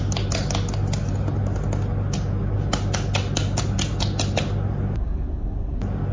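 Quick series of light taps: fingertips patting skincare product into the face to help it absorb, stopping about four and a half seconds in. A steady low hum runs underneath.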